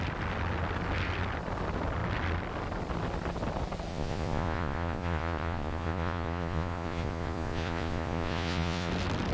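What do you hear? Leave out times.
An engine running steadily under a constant rushing noise, its low hum drifting slightly in pitch.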